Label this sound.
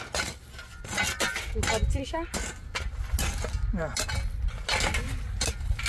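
shovel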